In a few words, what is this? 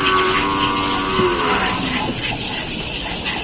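cow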